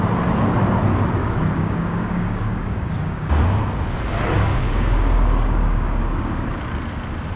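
Road traffic: cars driving past, engines and tyres, with one passing close about three and a half seconds in.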